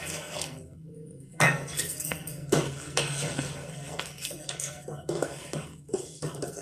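Steel spoon scraping and clinking faintly against a steel bowl while stirring thick dosa batter, in uneven strokes, the loudest about one and a half and two and a half seconds in.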